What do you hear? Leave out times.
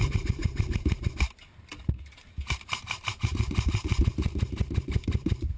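Airsoft M4 rifle firing two long full-auto bursts, a rapid even rattle of shots.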